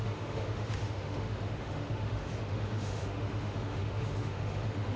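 Steady low hum of commercial kitchen machinery. A faint click comes about half a second in, and a few soft knife scrapes follow as meat is trimmed on a cutting board.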